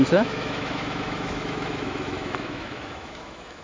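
A motor vehicle engine running steadily, gradually fading away over the last couple of seconds.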